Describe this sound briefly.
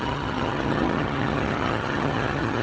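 Motorcycle engine running at low speed in slow-moving street traffic, a steady low hum under tyre and traffic noise.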